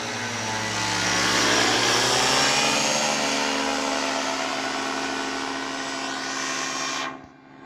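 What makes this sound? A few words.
paramotor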